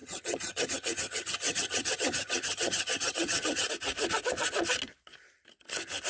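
Hand saw cutting through a dry carob branch in quick back-and-forth strokes, stopping briefly about five seconds in, then sawing again.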